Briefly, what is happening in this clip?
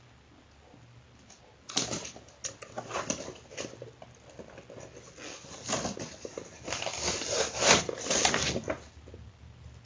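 Clear plastic doll packaging and tissue paper being handled and pulled open.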